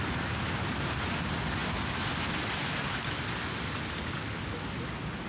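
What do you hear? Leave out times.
Outdoor breeze ambience.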